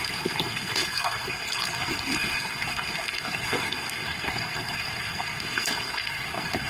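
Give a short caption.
Shallow stream trickling steadily over rocks, with scattered sharp snaps and splashes as a dog bites and tears at a rotten log in the water.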